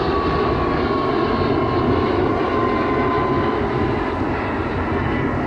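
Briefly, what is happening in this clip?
Airplane passing low overhead.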